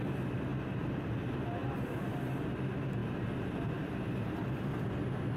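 New York City subway train running at speed through a tunnel, heard from inside the car: a steady, loud, low running noise of wheels on rail.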